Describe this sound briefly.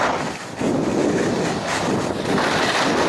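Wind buffeting the microphone and skis hissing and scraping over snow during a downhill run.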